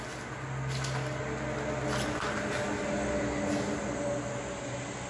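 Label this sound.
machine hum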